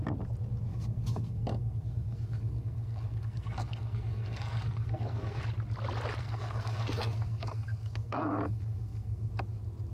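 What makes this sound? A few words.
water splashing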